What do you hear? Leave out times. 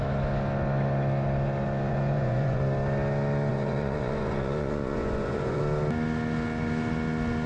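Boat's outboard motor running under way over a steady rushing noise.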